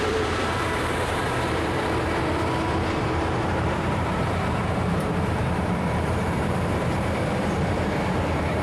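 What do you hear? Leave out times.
Norfolk Southern passenger cars rolling past close by, their steel wheels running loud and steady on the rails.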